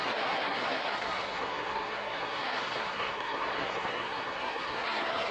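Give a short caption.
Small waves washing in.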